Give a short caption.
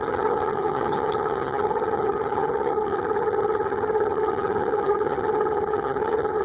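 Barber-Colman gear hobbing machine running, its hob cutter turning and feeding into a gear blank to cut the teeth: a loud, steady mechanical whir with a fast, even rhythm.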